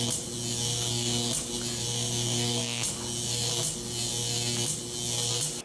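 A steady low electric buzz with a hiss over it, dropping out briefly and resuming about every second or so.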